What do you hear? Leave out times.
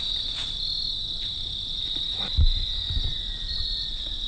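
Crickets singing in a steady high-pitched chorus.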